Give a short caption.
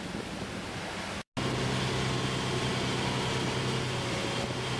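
Tow boat's engine running at steady speed.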